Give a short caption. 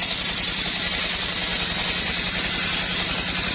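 Homemade engine-driven circular sawmill running steadily, its large blade ripping through a mahogany log.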